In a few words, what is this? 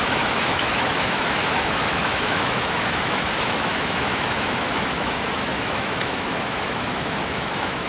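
rain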